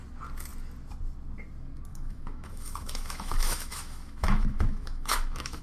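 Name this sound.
plastic wrap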